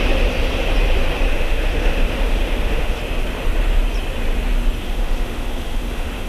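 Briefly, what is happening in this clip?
Steady low rumble of distant vehicle traffic, with no train passing.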